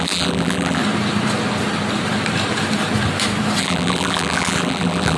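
Small cardboard box and paper packaging being handled and opened: light scattered rustles and clicks, with one sharp snap just after the start. A faint steady hum runs underneath.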